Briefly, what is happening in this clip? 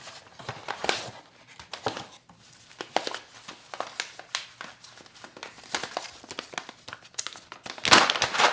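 A cardboard coffee box being opened and a coffee bag crinkling and rustling as it is handled and opened, with clicks and small tearing sounds.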